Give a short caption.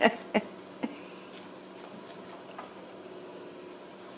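Ragdoll kitten scrambling inside a hollow plastic toy car.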